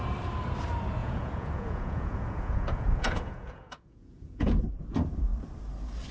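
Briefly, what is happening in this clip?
The 2024 Mazda CX-90's power tailgate motor closes the liftgate.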